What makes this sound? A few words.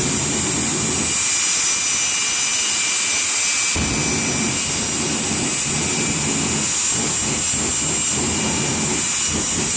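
jet engine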